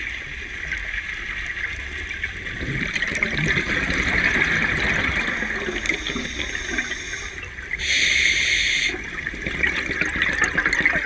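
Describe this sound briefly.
Underwater sound of a scuba diver's regulator over a steady underwater hiss.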